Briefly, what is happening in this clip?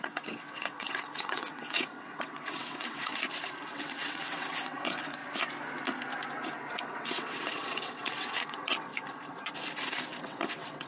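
Unboxing handling noise: foam packing and plastic bags rustling and crinkling, with frequent small clicks and knocks as hard plastic parts are lifted out and turned over.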